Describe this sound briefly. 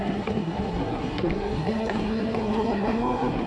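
Mountain bike rolling over a dirt trail: a steady hum that rises and falls in pitch with the bike's speed, with rolling noise and wind on the microphone.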